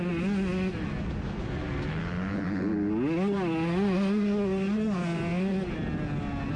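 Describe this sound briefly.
125cc two-stroke motocross bike engine revving hard.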